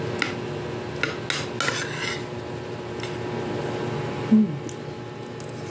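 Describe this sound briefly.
A metal spoon clinking and scraping on a plate of rice, in scattered short clicks over a steady background hum.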